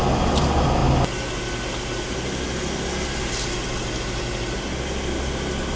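Car running, heard from inside the cabin: engine and road noise while driving, then a sudden cut about half a second in to a quieter, steady low engine hum.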